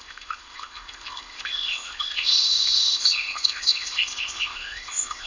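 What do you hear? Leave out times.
Recorded birdsong: several birds chirping, trilling and whistling.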